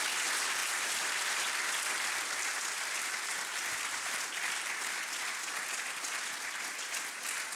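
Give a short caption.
Audience applauding, many people clapping at once.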